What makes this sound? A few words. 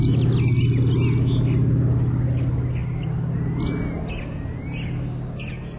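birds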